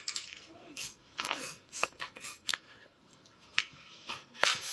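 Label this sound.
spray paint can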